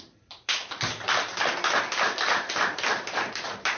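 A crowd clapping: loud, sharp hand claps start about a second in, fall into a quick, even rhythm of roughly six claps a second, and stop near the end.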